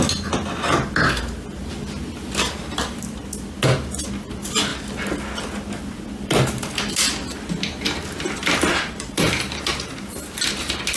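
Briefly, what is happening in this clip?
Scattered small clicks, taps and rattles of hands pulling wire connectors off the loudspeaker drivers and lifting out the crossover board.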